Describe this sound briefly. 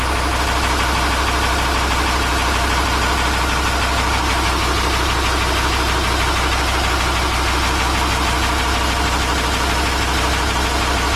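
Boat's Nissan Diesel V-type diesel engine idling steadily, with a deep hum and a dense diesel clatter.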